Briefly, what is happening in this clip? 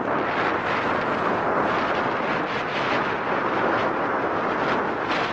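Wind rushing over the microphone of a skier's body-mounted camera, mixed with skis scraping and hissing over firm groomed snow on a downhill run. The noise is steady.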